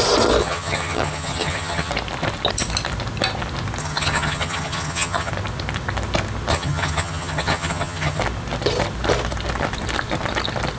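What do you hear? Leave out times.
Thick rice congee boiling in a stainless steel hot pot, a steady stream of small bubbles popping.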